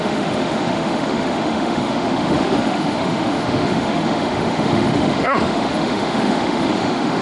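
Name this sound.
dog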